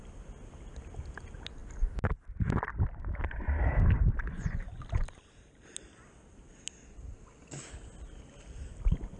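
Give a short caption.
Swimming-pool water splashing and sloshing close to the microphone as a swimmer moves through it, in three long surges with quieter stretches between.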